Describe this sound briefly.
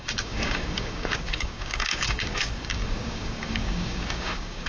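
LEGO bricks being handled and pressed onto a plate frame: a run of irregular plastic clicks and clacks.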